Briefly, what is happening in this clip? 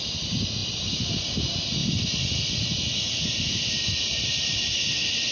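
Outdoor ambience with wind buffeting the microphone in irregular low gusts over a steady high hiss.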